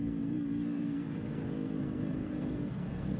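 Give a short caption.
Enduro motorcycle engine running under way, its revs rising and falling as the bike rides.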